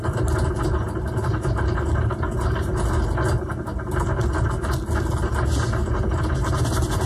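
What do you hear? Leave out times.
A steady low rumble, like a machine running, with faint rubbing and light taps from a glue stick being worked over paper scraps.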